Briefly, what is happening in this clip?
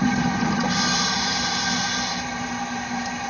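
Scuba diver's breathing heard underwater.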